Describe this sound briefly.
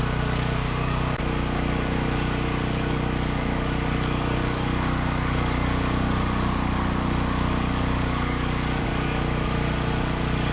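Champion 10,000-watt dual-fuel portable generator's 458 cc engine starting.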